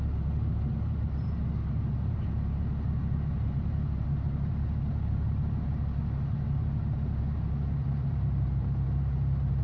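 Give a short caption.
BMC Condor bus engine with a blown exhaust, heard from inside the saloon while driving: a loud, steady low drone.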